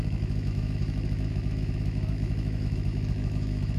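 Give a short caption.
Snowmobile engine idling steadily.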